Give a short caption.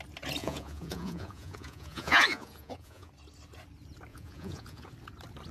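A group of puppies eating together from one metal bowl: chewing and lapping, with low growling among them and a few short, sharp sounds.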